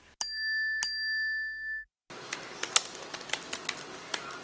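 A bell-like ding struck twice about half a second apart, ringing and then cutting off abruptly. After that, typing on a laptop keyboard: irregular key clicks.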